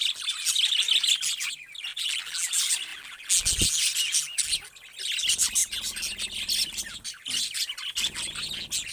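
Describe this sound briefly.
A flock of budgerigars chattering and chirping without a break, many birds calling over one another.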